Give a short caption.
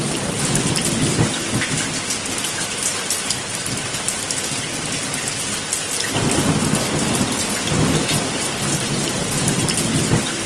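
Steady heavy rain with rolling thunder.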